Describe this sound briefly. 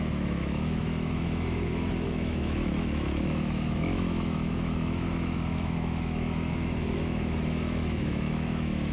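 Dirt bike engine running hard under the rider, its revs rising and falling continually with the throttle.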